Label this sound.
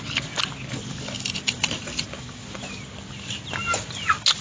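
eating, chicken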